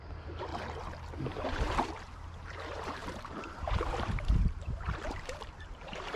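Rubber boots wading through a shallow creek: water swishing and splashing in a handful of uneven steps, with some low rumble on the microphone.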